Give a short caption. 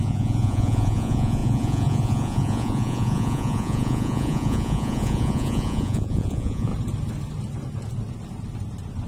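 Motorcycle engine running on the move, with wind rushing on the microphone.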